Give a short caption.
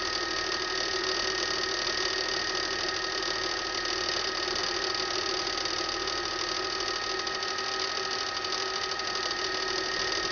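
Steady news-helicopter cabin noise: a whine holding several fixed pitches over an even hiss, unchanging throughout.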